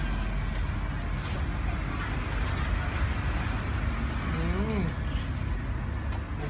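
Steady low rumble of street traffic, with a short murmured voice about four seconds in.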